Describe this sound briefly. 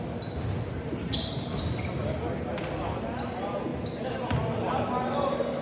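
Basketball dribbled and bouncing on a hardwood gym floor during live play, with indistinct shouts from players and sidelines, echoing in a large hall.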